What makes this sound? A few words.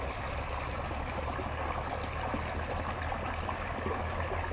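trickling water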